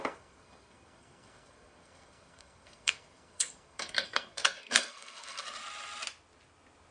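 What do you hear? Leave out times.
Husqvarna 150BT leaf blower's 50 cc two-stroke engine being pull-started.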